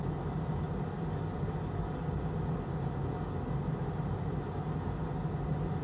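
Steady low hum with a faint hiss, unchanging throughout: workbench background noise during microsoldering, with no distinct events.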